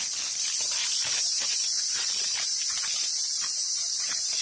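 Soft, scattered crackles and rustles of dry leaf litter being stepped on and handled, over a steady high hiss.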